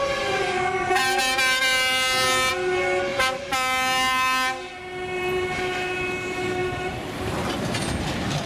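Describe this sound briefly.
Truck air horns sounded several times.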